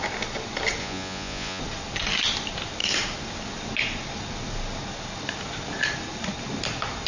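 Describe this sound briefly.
Clicks, knocks and clinks of a Hario Skerton+ hand coffee grinder's plastic hopper, glass jar and metal parts being handled and fitted together. They come in small clusters.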